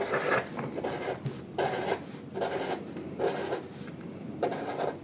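Black felt-tip markers scratching faintly on paper in a series of short strokes, drawing small circles one after another.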